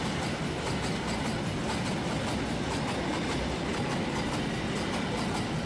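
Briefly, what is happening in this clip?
A PKP ET22 electric locomotive approaches and passes.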